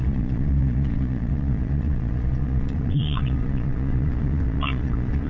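Steady low rumble of a Renault truck's engine and tyres heard from inside the cab while driving, with a faint steady engine tone. A couple of short faint clicks come about three and five seconds in.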